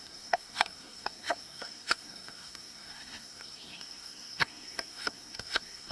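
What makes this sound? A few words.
knife carving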